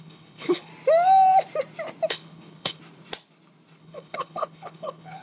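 A man's high-pitched, wheezing laugh. It starts with one long squealing note, then turns into a quick run of short giggling bursts near the end. A few sharp clicks come in between.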